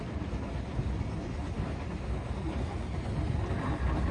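Narrow-gauge steam locomotive and its train approaching: a steady rumble and clatter of wheels on the track, growing louder toward the end.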